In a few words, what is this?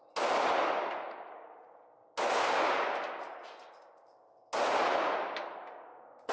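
handgun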